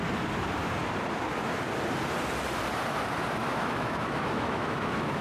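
Steady rushing road noise of a car approaching through a concrete road underpass, growing slightly louder near the end.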